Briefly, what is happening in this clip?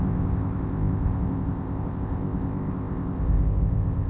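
Steady road noise from a car driving along a highway.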